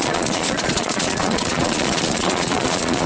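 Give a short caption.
Heavy rain and hail pelting a moving car, heard from inside the cabin as a dense, steady roar of drumming on roof and windshield over road and engine noise.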